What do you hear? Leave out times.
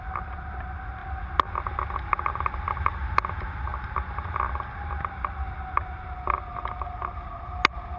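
Wind rushing over the camera of a tandem paraglider in flight, with a low rumble, a single wavering tone and frequent sharp clicks.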